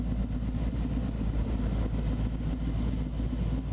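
Engine of an amphibious multipurpose pond-cleaning machine running steadily.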